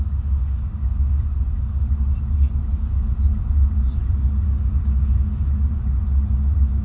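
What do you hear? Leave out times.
Steady low rumble of a car driving in city traffic, its engine and tyre noise heard from inside the cabin.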